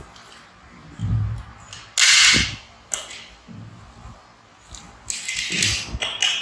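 Handling noise as a baby macaque's disposable diaper is fitted: a single sharp crackling snap about two seconds in that dies away within half a second, then rustling and crinkling of the diaper and sheet near the end, with soft bumps.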